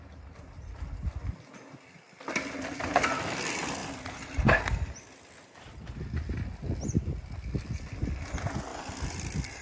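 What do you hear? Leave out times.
Mountain bike riding along a dirt singletrack trail: tyres crunching over dirt and the bike rattling and knocking over bumps, with a rumbling that rises and falls.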